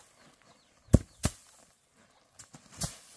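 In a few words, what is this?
knocks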